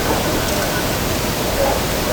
Frontera, Santa Cruz de Tenerife, España - Entre el cielo y la tierra
El Sitio is a rural and friendly accomodation with different small houses in a mountainside where I stay for few days in my fist visit to El Hierro. There i have a great time, a great view of El Golfo and a great sounscape that makes me feel like in sky… Birds, dogs barks, distant motorcycles, flys, dry leaves dragin along the ground… and the bells from a near church... Total relax.